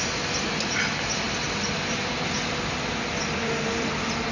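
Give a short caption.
Steady engine hum of construction-site machinery running.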